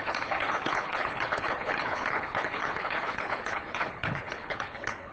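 Audience applauding, a dense run of hand claps that dies away near the end.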